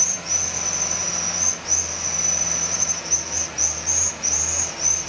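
A high-pitched insect chorus, rising and falling in long pulsing phrases, over the low steady running of a Mitsubishi Canter truck's diesel engine.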